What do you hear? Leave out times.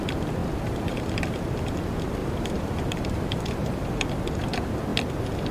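Underwater ambience heard through a camera housing.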